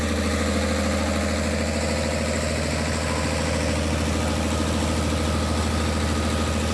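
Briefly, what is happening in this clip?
Small petrol engine running steadily at one constant speed, an even hum that does not change in pitch.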